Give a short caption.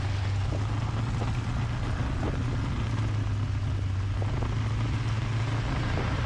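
A vehicle cruising on an open road: a steady, low engine hum under road and wind noise.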